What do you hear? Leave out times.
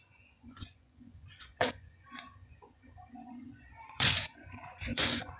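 A kitchen knife slicing a peeled banana over a plastic plate.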